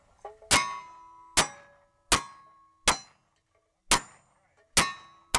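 A string of single-action revolver shots, eight in quick succession about a second or less apart. Most shots are followed by the brief ring of a steel target being hit.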